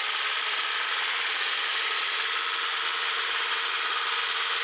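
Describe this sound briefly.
Electric jackhammer converted into a soil tamper, running steadily with a high motor whine while it is warmed up before tamping.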